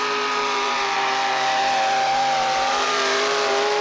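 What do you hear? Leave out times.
Modified four-wheel-drive pulling truck's engine revving up as the truck pulls a weight-transfer sled.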